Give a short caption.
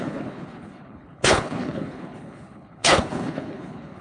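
AR-15-style rifle fired semi-automatically in slow, aimed shots.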